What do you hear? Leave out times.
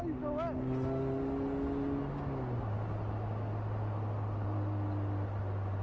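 Supercharged 2.0-litre Honda four-cylinder of an Ariel Atom 3.5 accelerating hard through the gears.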